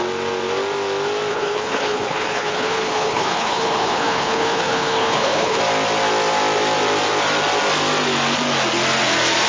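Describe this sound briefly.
Pro street four-wheel-drive Chevrolet pickup's engine running flat out at high revs under load as it pulls a weight sled, the pitch holding nearly steady with slight wavers.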